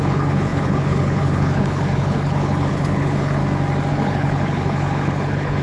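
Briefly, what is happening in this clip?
1962 Nuffield 460 tractor's four-cylinder diesel engine running steadily under load, driving an offset topper mowing grass.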